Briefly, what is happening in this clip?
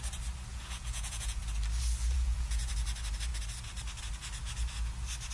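Colored pencil scratching on sketchbook paper in quick back-and-forth shading strokes.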